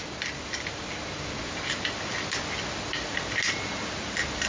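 Scattered small metallic clicks and taps from a brass clock movement being handled and worked apart, with one sharper click and a brief metallic ring about three and a half seconds in.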